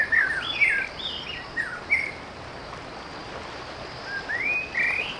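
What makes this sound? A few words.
bird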